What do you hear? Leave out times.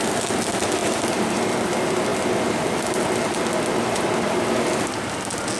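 Food sizzling over gas flames: a steady crackling hiss with scattered light clicks and taps.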